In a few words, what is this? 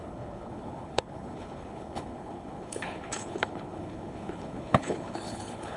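disc impact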